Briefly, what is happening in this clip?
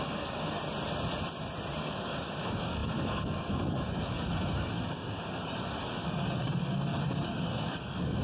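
Heavy thunderstorm downpour: a steady hiss of pouring rain.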